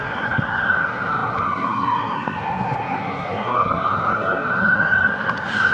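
A wailing siren, rising in pitch, holding, then slowly falling, twice over.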